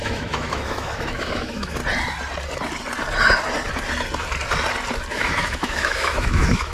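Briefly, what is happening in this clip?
Mountain bike being ridden on a rocky dirt trail: a steady low rumble of wind on the microphone and tyres over dirt.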